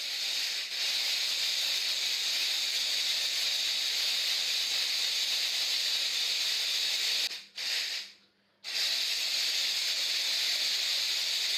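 A gesture-controlled 4WD RC stunt car's small electric drive motors and gears whirring with a steady high hiss as it drives. The whirring cuts out just before seven and a half seconds in and starts again about a second later.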